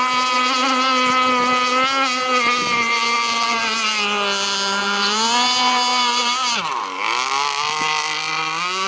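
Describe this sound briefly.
Radio-controlled model speedboat running flat out across the water, its motor holding a high, steady pitch.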